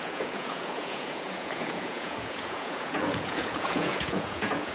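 Wind and sea water rushing and lapping around a small open boat drifting through choppy overfalls. From about three seconds in, irregular knocks and slaps break through the rush.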